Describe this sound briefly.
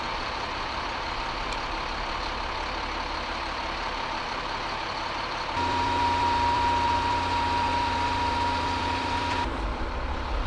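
Diesel engine of an M142 HIMARS launcher truck running steadily, with a low rumble.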